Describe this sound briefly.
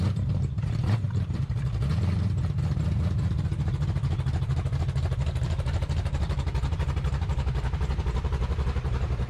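A V8 drag-car engine idling loudly with a fast, choppy, uneven beat.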